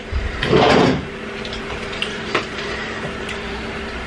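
A plastic water bottle handled with a brief rustle about a second in, then a man drinking from it, with a few soft swallowing clicks.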